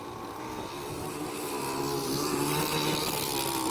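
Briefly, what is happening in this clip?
Radio-controlled model powerboat's motor running at speed across the water.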